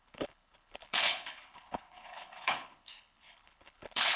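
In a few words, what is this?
air gun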